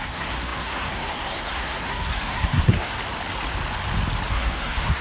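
A thin sheet of water running and trickling steadily over a granite fountain wall, with a few low thumps about two and a half seconds in.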